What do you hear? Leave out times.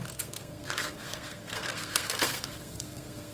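Kitchen tongs clicking and eggplant slices being set down on parchment paper, with the paper crinkling.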